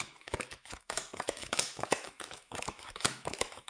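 Tarot cards being handled and laid down onto a card mat on a table: a run of light, irregular taps and clicks.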